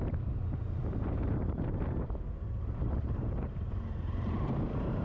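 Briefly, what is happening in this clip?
Bajaj Pulsar NS200's single-cylinder engine running as the motorcycle rides slowly, with wind buffeting the microphone.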